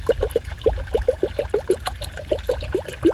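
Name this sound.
pouring water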